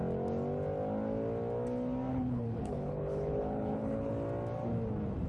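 Shelby GT350's 5.2-litre flat-plane-crank V8 under full-throttle acceleration in a rolling second-gear pull from 4,000 RPM, heard from inside the cabin. The engine note climbs, breaks and drops a little under halfway through, climbs again, then eases off about four and a half seconds in.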